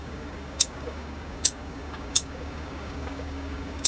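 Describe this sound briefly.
Small bonsai scissors snipping off the new shoot tips of a Sekka hinoki cypress during bud-cutting pruning.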